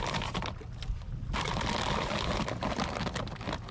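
A plastic feed bag rustling and range cubes rattling as a hand digs in and scoops out a handful, in irregular crackles, over a steady low rumble.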